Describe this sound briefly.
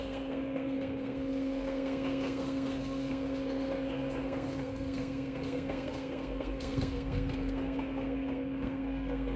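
Steady machine hum on one low tone.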